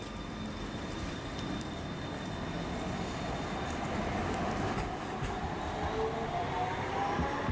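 Croydon Tramlink tram running past on the track as it pulls away from the stop: a steady rumble of wheels and running gear, with faint whining tones gliding in pitch in the last few seconds.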